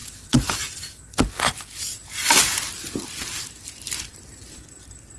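A hand digging tool striking and scraping into soil and dry roots while digging out wild yam tubers, about seven irregular strokes with one longer scrape in the middle. The strokes die away after about four seconds.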